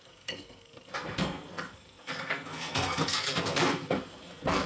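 Kitchen clatter while cleaning up: a run of knocks and short scraping, rustling noises as things are handled and moved, getting busier after about a second, with the sharpest knocks near the end.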